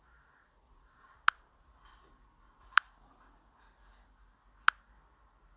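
Three short, sharp clicks about a second and a half apart: taps on a smartphone's touchscreen while paging through app menus, over a faint room hum.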